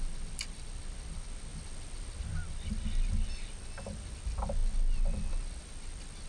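A few short honking calls from waterfowl on the lake over a steady low rumble of wind on the microphone.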